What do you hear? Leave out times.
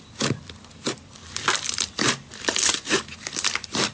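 Slime being worked close to the microphone: a quick irregular run of sticky pops and crackles as foamy slime is stirred and thick white slime is squeezed and pulled.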